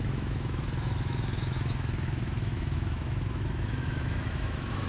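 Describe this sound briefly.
Street traffic: vehicle engines running close by, a steady low rumble.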